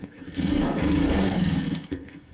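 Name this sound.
sewing machine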